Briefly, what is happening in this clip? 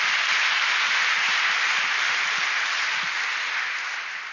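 Audience applauding.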